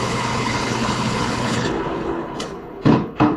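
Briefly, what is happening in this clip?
Horizontal metal-cutting bandsaw cutting through square steel tubing.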